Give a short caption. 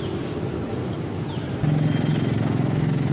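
Baby macaque crying.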